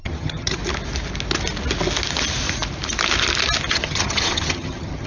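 Plastic bags and a crisp packet crinkling, with crisps being crumbled by hand, coming and going in irregular crackly bursts that are busiest in the middle.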